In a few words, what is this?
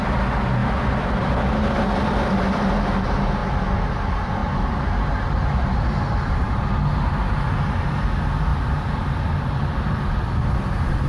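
car interior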